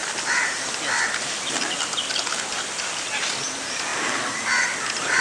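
Crows cawing: a quick run of three harsh caws at the start and another run near the end.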